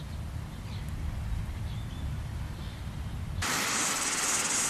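Wind rumbling on the microphone at a beach, with a few faint high chirps. About three and a half seconds in it cuts abruptly to a steady high hiss of outdoor ambience, pulsing regularly, over a shore where small waves are breaking.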